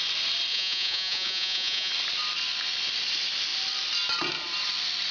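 Antweight shell-spinner combat robot's spinning shell running on carpet: a steady high whirring hiss with faint held tones, broken by one sharp click about four seconds in.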